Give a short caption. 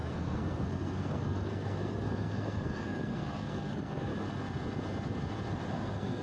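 Bajaj Boxer BM 125 X motorcycle's single-cylinder four-stroke engine running steadily under way at town speed, mixed with constant wind and road noise rushing over the microphone.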